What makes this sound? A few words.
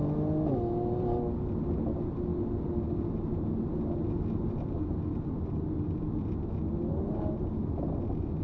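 car engine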